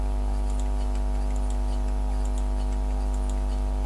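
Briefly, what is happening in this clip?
A truck engine running steadily, heard as a constant low drone with a stack of even tones that never change in pitch. Faint, scattered light ticks sit on top.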